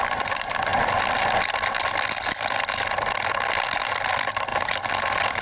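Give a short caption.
Wind buffeting a bicycle-mounted camera's microphone, with tyre and road noise, as a road bike rides along.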